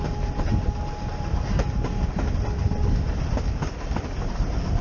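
Railway carriage running along at speed, a heavy low rumble with its wheels clicking irregularly over the rail joints, heard from just outside the coach window.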